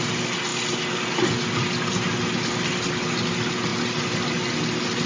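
A steady mechanical hum with a rushing hiss, like a motor-driven appliance running. A brief high-pitched squeal near the end.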